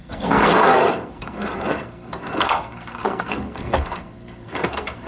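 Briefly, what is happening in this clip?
Metal suspension arms, spindles and coil-over shocks of a model RC snowmobile being handled and flexed.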